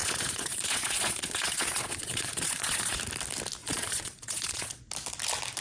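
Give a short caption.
Foil wrapper of a Topps Stadium Club Chrome trading-card pack being torn open and crinkled by hand.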